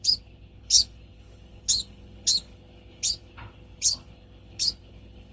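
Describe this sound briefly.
Pet degus squealing to beg for food.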